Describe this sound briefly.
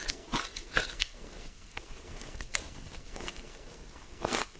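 Frozen matcha ice being bitten and chewed.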